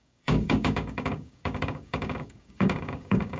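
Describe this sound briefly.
Painted wooden cabinet door knocking and rattling against its frame as a cat paws it open and lets it swing back.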